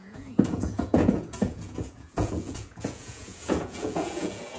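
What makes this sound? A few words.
wood panel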